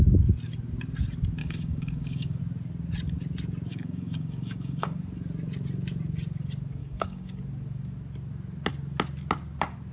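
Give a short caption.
Hand stone pounding crushed root on a flat grinding stone.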